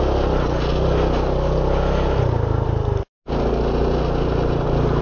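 A small motorbike engine runs steadily while riding. The sound cuts out completely for a split second a little over three seconds in, then resumes.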